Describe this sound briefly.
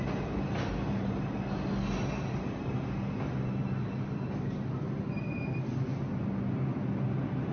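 New York City subway train's steel wheels squealing on the rails in several high, steady tones over the train's low running drone.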